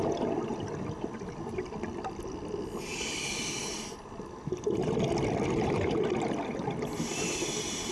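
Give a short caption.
Scuba diver breathing through a regulator: short hissing inhales alternate with longer bursts of exhaled bubbles, about four breaths in a slow, even rhythm.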